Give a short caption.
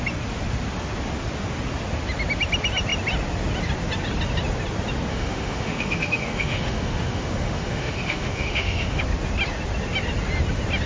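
Birds calling again and again in short bursts of rapid chattering notes, several calls overlapping at times, over a steady low rumble.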